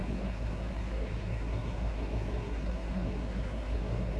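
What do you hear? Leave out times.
A steady low mechanical rumble with a faint hum, unbroken, with no distinct calls or knocks in it.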